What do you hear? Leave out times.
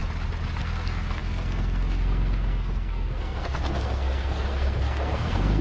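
Jeep Wrangler driving slowly along a muddy forest trail: a low engine hum, with tyres on leaf litter and branches crackling against the body.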